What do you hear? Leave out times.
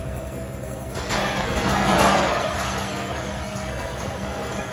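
FMB Titan band saw running, with a steady motor hum throughout.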